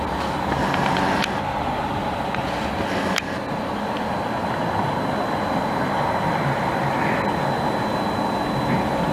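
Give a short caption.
Steady outdoor background noise with a constant mechanical hum made of several held tones.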